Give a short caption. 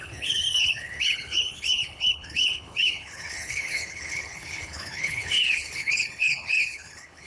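Red lories calling: shrill, repeated screeches in four bursts. The first burst is a run of about six quick, evenly spaced calls.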